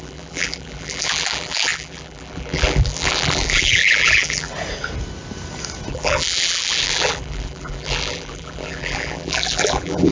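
Fishing tackle handled from a kayak while a fish is hooked on a jig: a few sharp clicks of the rod and reel about a second in, scattered knocks and rustling, and a short hiss of noise a little past the middle.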